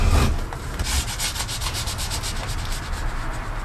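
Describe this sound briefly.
Serrated bread knife sawing through a loaf of bread on a wooden cutting board in quick back-and-forth strokes, in two long spells.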